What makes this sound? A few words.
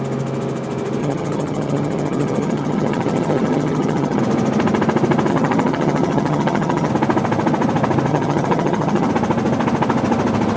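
helicopter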